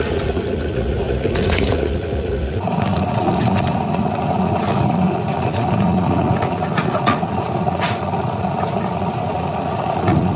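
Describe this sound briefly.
Cooking sounds from a pan on the stove.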